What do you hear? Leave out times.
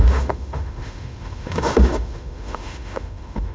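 2018 Mitsubishi Outlander third-row seats being raised and latched and their headrests fitted: a series of plastic and metal thunks and clicks.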